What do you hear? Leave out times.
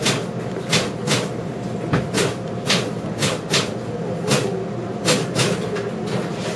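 Irregular, typewriter-like clicking.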